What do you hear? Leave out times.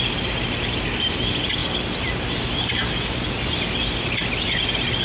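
Wild birds calling at an African watering hole.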